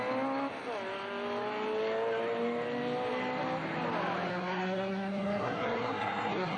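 1960s saloon racing car's engine revving hard as it accelerates out of a corner, its pitch climbing through the gears with upshifts about half a second in and about three and a half seconds in.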